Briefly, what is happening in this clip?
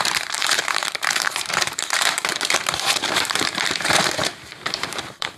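Thin plastic zip-top bags crinkling as they are handled, turned over and spread out by hand, with a few short pauses.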